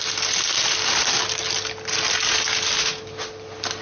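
Plastic freezer bag crinkling and rustling as it is pulled over a stuffed grape leaf to roll it tight. The rustle stops about three seconds in, leaving a few small clicks.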